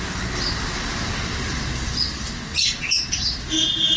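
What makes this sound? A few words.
conure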